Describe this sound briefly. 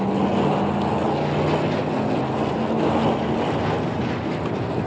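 Pickup truck engine running hard at speed, its pitch rising and falling, under a heavy rush of wind and road noise, with a few faint knocks.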